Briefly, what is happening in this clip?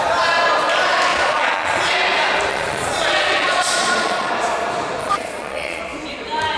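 Indoor futsal game heard in an echoing sports hall: voices shouting and calling across the court, with the ball thudding on the wooden floor.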